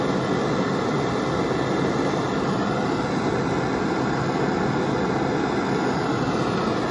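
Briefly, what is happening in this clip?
Handheld gas torch burning with a steady rushing hiss as it heats a copper pipe and brass fitting for lead-free soldering.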